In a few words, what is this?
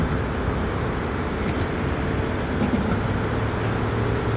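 traffic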